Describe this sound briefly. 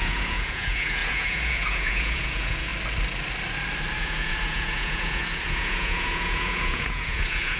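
Go-kart engine heard from on board during racing.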